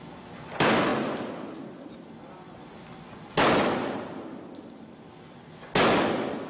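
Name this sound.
sledgehammer on glass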